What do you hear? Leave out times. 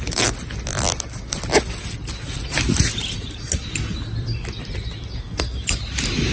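Fabric artificial leaves and a nylon mesh ghillie-suit base rustling and crinkling as they are handled and worked together, with a few sharp snips of small scissors.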